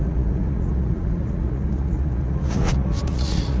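A steady low rumble of background noise, with a faint brief rustle about three seconds in.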